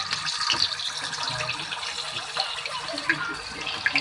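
Marinated chicken pieces sizzling and crackling as they deep-fry in hot oil in a kadhai.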